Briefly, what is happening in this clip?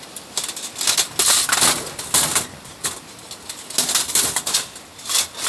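Metal clicking and clattering as the thin panels of a folding stove windscreen are handled, unfolded and stood around a small stainless wood stove. The clicks come in irregular flurries, some with a brief metallic ring.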